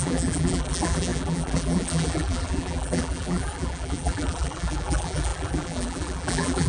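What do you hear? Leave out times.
Awam Express passenger train running along the track: a steady low rumble with irregular clicks and knocks from the wheels and carriages.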